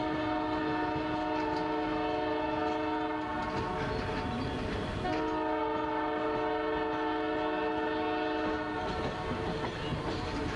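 Diesel locomotive's multi-chime air horn sounding a steady chord in two long blasts of nearly four seconds each, with a third starting near the end. Under it is the low rumble and clatter of passenger cars rolling by on the rails.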